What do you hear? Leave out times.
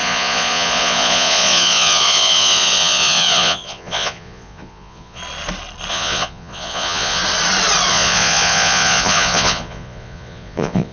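Cordless drill boring into a wooden board.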